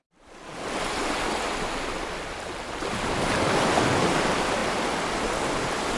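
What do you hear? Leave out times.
Small sea waves washing onto a rocky, pebbly shore.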